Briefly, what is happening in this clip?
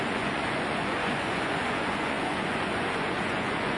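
Iguazu Falls: a loud, steady rush of heavy falling water.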